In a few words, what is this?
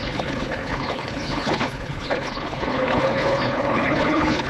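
e-bike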